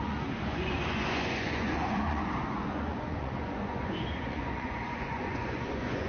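Street traffic: a steady rumble of motor vehicles, with a car coming closer near the end.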